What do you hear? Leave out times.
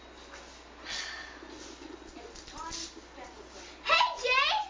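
Indistinct speech: children's voices chattering in a small room.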